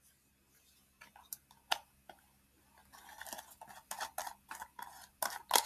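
Small plastic body-butter tub being handled and opened: a few sharp clicks and taps, then from about three seconds in a quick run of scratchy rustling as fingers work at the tub.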